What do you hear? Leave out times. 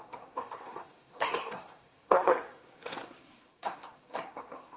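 Steel-on-steel clinks and clanks from a wrench working the collet nut of a tapered CNC tool holder during an end mill change: irregular knocks and scrapes, a few ringing briefly.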